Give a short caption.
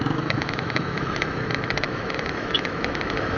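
Moving vehicle's engine hum with wind and road noise rushing over the microphone while riding along a road.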